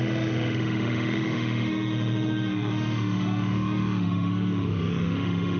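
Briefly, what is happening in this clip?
A small pickup mud truck's engine revving hard as it plows through deep mud.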